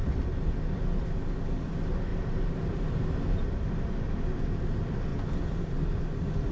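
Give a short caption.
Inside a bus cabin: the bus's engine running with steady road rumble from the tyres on a rough road, and a few sharp clicks and rattles now and then.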